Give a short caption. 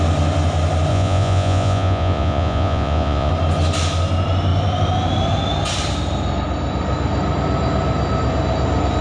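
WDP4-class diesel locomotive's two-stroke V16 engine running with a steady low throb, with several short hisses of released air.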